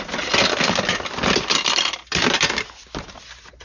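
Plastic toy packaging and boxed toys rustling and clicking as they are handled and rummaged out of a plastic storage bin, a busy run of small knocks for about three seconds that dies down near the end.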